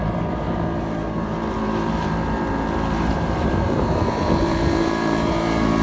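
A motorboat's engine running steadily under way, a constant hum with water and wind noise, growing slightly louder.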